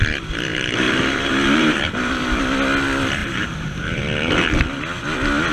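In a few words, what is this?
dirt bike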